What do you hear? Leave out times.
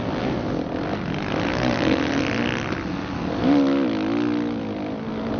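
Dirt bike engine revving up and down as it is ridden hard around a motocross track, heard close up from the bike's onboard camera. The pitch keeps rising and falling with the throttle and gear changes.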